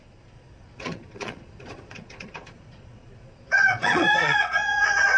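A rooster crows once, loud and drawn out for nearly two seconds at a steady pitch, after a quick run of short clucks about a second in.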